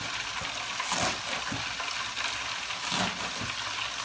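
A dull kitchen knife cutting through green onions on a cutting board, two strokes about two seconds apart, over a steady sizzle of frying.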